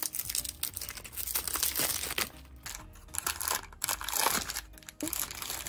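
Plastic shrink-wrap crinkling and tearing as a cardboard blind box is unwrapped by hand, then white tissue paper crumpled as it is pulled out of the box, in irregular crackly handfuls with short pauses.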